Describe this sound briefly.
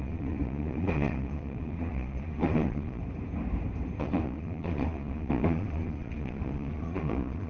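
JR West 221 series electric train running at speed, heard from inside the car: a steady rumble of wheels and running gear.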